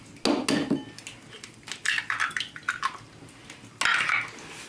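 Eggs knocking against pottery as they are cracked over a ceramic mixing bowl and picked from an earthenware dish. There are two sharp knocks about half a second in, light clicks and shell rustling in the middle, and another sharp knock about four seconds in.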